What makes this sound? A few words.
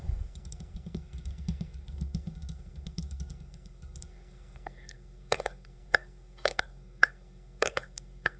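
tapping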